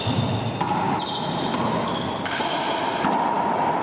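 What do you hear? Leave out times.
Racquetball doubles rally: a series of sharp cracks as the ball is struck by racquets and hits the court walls, echoing in the enclosed court. Short high squeaks run between the hits.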